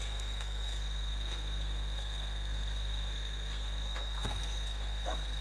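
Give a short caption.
Forest ambience.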